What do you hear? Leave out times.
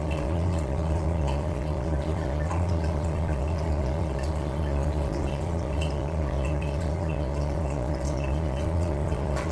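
Aquarium aeration: bubbles from air stones rising and bursting at the water surface in a constant, irregular patter of small drips, over a steady low pump hum.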